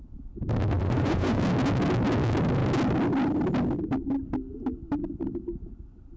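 Loud rushing rumble of air bubbles recorded underwater, in two long surges with a quieter gap between them, in the rhythm of a diver's scuba exhalations. In the quieter gap there is a quick run of sharp clicks.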